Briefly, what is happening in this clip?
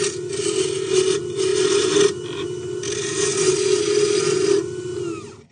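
Wood lathe running with a steady hum while a hand-held turning tool cuts into a spinning oak blank, the cutting hiss starting and stopping in short passes.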